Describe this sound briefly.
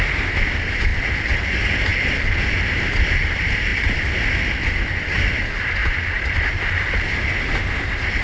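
Wind buffeting an action camera's microphone and water rushing past a windsurf board sailing through choppy water: a steady rush with a deep rumble beneath it.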